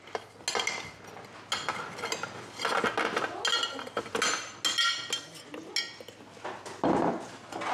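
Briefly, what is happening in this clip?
Frozen banana chunks dropping into a Thermomix TM6's stainless steel mixing bowl, with a metal spoon clinking against the bowl and the plastic container as the pieces are pushed out. It is a string of irregular clinks and knocks, each ringing briefly.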